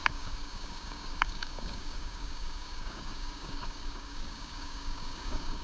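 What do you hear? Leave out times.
Wind buffeting the microphone in a steady low rumble while a mountain bike rolls along firm beach sand, under a faint steady hum. A few sharp ticks come through.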